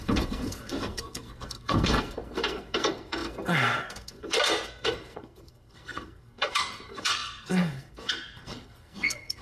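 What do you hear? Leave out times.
Irregular metallic knocks, clinks and scrapes as a steel bolt-on trailer hitch is held up against a vehicle's frame and bumper and a bolt is worked into its hole by hand.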